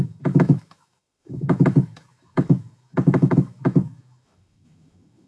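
Rapid knocking taps in about five short bursts during the first four seconds.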